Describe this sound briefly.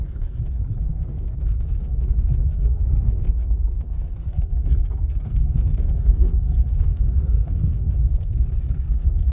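Inside a Lada Samara rolling slowly down a rough, broken gravel track: a steady low rumble from the car and its tyres, with scattered knocks and rattles from the body and suspension on the uneven surface.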